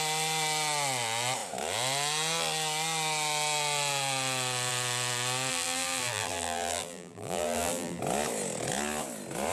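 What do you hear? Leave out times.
Husqvarna two-stroke chainsaw bucking logs, run at full throttle, its pitch sagging and recovering again and again as the chain bites into the wood.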